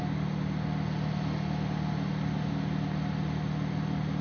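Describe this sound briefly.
Ship's diesel engines droning steadily, a constant low hum with a few fixed tones over a rushing noise, with no change in pitch or level.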